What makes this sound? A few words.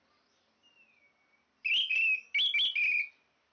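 orange-headed thrush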